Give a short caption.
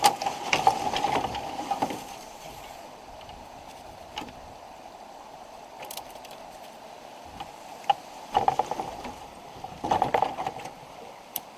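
Footsteps on sand and snow, with scrapes and knocks of a canoe hull as the canoe is boarded and pushed off a sandy riverbank. The sound comes in several irregular bursts with quieter stretches between.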